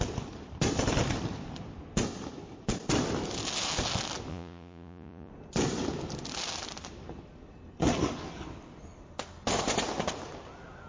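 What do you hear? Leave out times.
Fireworks display: aerial shells bursting in quick, irregular succession with sharp bangs and crackle.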